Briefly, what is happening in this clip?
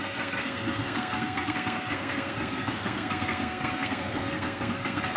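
KRL Commuter Line electric multiple-unit train running along the tracks with wheel clatter on the rails.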